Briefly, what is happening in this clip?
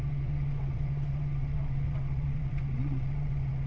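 A vehicle engine idling: a steady, unchanging low hum with a rumble beneath it.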